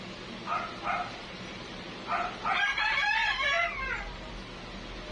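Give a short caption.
Animal calls.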